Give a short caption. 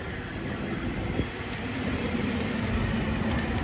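KiHa 283 series diesel multiple unit running along the track, its diesel engines droning over the rumble of wheels on rail.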